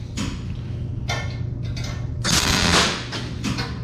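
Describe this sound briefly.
Wire-feed welder laying short tack welds along a steel plate edge.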